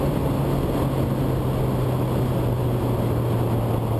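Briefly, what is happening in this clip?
Suzuki Bandit 1200S inline-four engine running at road speed under heavy wind rush on the microphone.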